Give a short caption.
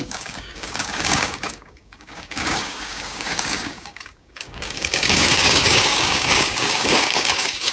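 Thin clear plastic wrapping crinkling and rustling as it is handled and pulled off a suitcase record player, with scattered small clicks.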